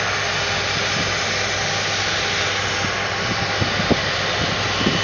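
Airbus A330-300's Rolls-Royce Trent 700 turbofans idling as the airliner taxis, a steady whine with a low hum beneath. A few short knocks come about two-thirds of the way through.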